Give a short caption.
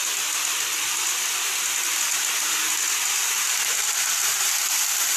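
Model train (an EF81 locomotive hauling 14-series coaches) running past on plastic viaduct track: a steady, hissy rush of small wheels on rails with a faint motor hum beneath.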